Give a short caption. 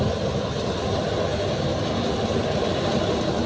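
Tractor-driven wheat thresher running steadily: a loud, dense mechanical din.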